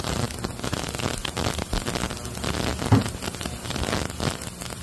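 Ultrasonic parts cleaner running with reel parts in its bath: a steady, fairly loud crackling hiss. A light knock sounds about three seconds in.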